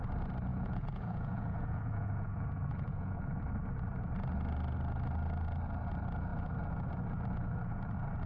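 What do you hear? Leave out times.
Motorcycle engine running steadily, its note shifting a little now and then, with no break.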